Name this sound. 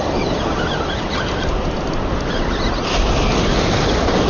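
ocean waves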